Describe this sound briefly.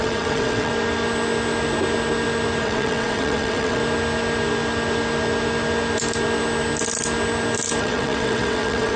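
Outside micrometer's ratchet thimble clicking in two short runs of small, sharp clicks as it is turned down onto the part, over a steady electrical hum.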